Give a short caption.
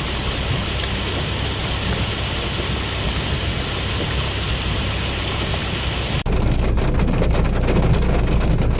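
Heavy rainwater pouring down concrete steps in a steady rushing hiss.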